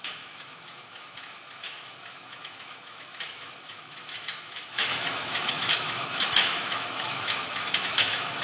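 Stationary flywheel exercise bike being pedalled: a steady whir with regular clicking from its mechanism, faint at first, then much louder from about four and a half seconds in.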